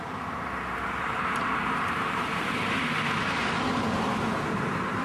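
A vehicle passing by: a smooth rush of noise that swells to its loudest about two and a half to three and a half seconds in and then fades.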